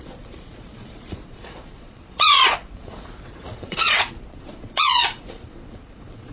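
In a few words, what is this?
parakeet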